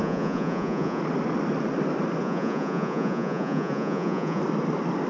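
Shallow, rocky mountain river running over stones: a steady rush of flowing water.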